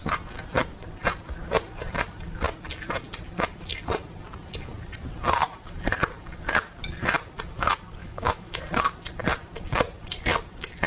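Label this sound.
chewing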